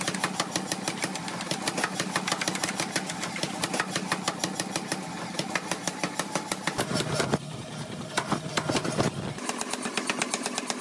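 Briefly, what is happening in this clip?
Mechanical power hammer pounding a glowing hot steel billet on the anvil die in rapid, repeated blows, with the machine's motor running under them.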